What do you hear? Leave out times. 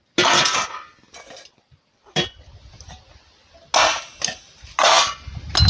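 Metal cookware clanking as teapots, pans and lids are handled and set down: about five sharp clangs, some with a short ring.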